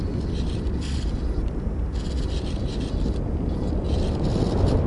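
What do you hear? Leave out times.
Airflow rushing over a tiny onboard camera on an ultra-micro RC plane in flight.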